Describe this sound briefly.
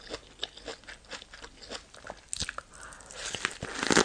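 A person chewing and biting corn on the cob close to the microphone.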